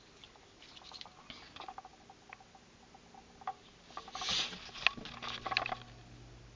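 Handling noise: light rustles and small clicks, with a louder rustle about four seconds in and a few clicks after it, then a faint steady low hum near the end.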